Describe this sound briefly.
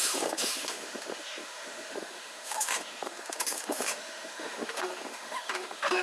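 Cordless drill driving screws into a wooden frame in short bursts.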